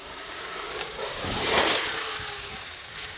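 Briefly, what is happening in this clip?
Arrma Kraton 8S electric RC monster truck being driven: its brushless motor whines up and down in pitch with the throttle, in noisy surges.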